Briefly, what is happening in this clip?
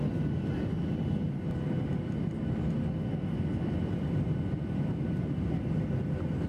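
Steady cabin noise of a Boeing 737-800 descending on approach, heard from a seat by the wing: the rush of air with the run of its CFM56-7B engines underneath.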